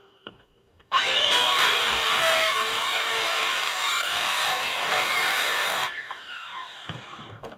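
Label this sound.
circular saw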